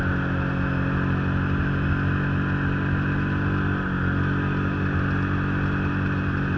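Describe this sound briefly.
Snowmobile engine running steadily at cruising speed, heard from the rider's seat.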